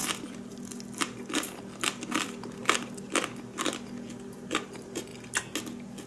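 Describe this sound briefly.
A person chewing a piece of fried okra close to the microphone.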